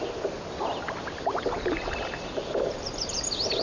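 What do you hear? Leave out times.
Small knocks and rustles from handling gear in a kayak, over a light outdoor background with songbirds chirping.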